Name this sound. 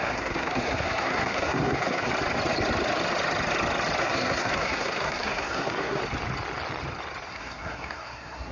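tractor engine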